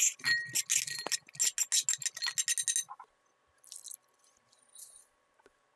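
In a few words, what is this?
knife chopping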